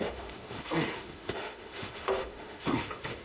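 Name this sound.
cordless drill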